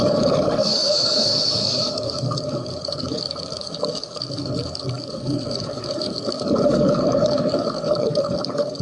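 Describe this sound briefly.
Scuba diver breathing through a regulator underwater.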